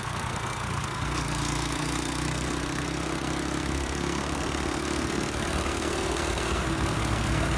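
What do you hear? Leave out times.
Honda Dream motorbike's single-cylinder engine running while being ridden, its pitch stepping up and down a few times as speed changes, with rushing wind and road noise over it.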